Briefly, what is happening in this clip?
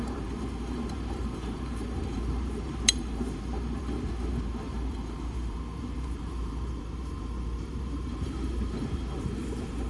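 Commercial laundrette washing machines and tumble dryers running with a steady low rumble.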